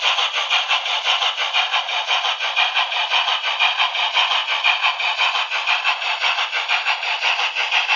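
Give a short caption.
ZIMO DCC sound decoder in a Hornby model of the BR Standard Class 8 'Duke of Gloucester', playing steam-locomotive exhaust chuffs through its small speaker.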